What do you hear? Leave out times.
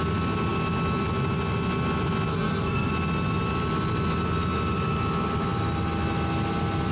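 Helicopter engine and rotor running steadily in flight, heard from inside the cabin: a loud, even rumble with several constant whining tones over it.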